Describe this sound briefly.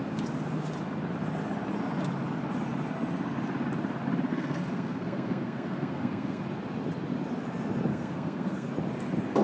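Heavy timber boards knocking and clunking as they are handled and set in place.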